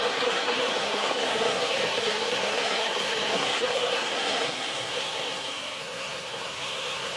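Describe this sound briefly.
Gas torch flame hissing steadily as it heats a truck's front coil spring to collapse the coils and lower the front end.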